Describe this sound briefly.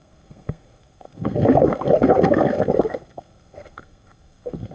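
Scuba regulator exhaust bubbles heard underwater.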